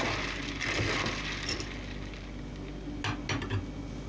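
Metal spoon stirring red beans soaking in water in a plastic bowl: a swishing of water and beans for about a second and a half. A little past three seconds in come a few sharp clinks as the spoon is set down.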